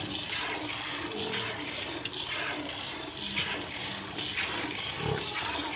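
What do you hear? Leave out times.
A buffalo being milked by hand: repeated squirts of milk streaming into a steel bucket, in a steady rhythm.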